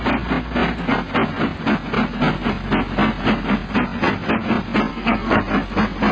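Steam-locomotive chuffing at a quick, even beat, each exhaust beat a sharp puff, running steadily at speed.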